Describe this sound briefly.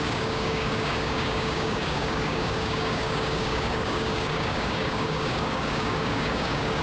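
New Holland CR9060 combine harvester running steadily while harvesting corn.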